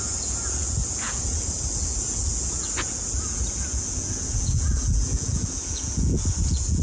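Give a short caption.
A steady high-pitched insect drone.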